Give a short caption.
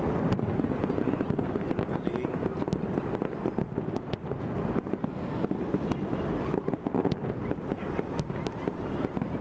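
Fireworks display with aerial shells bursting in close succession: a continuous rumble of booms with many sharp pops and crackles.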